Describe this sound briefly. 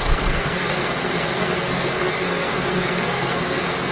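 Milling machine running with an end mill cutting a trough in a metal cylinder: a steady motor hum under the noise of the cut.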